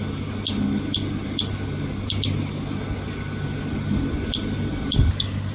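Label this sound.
Geiger counter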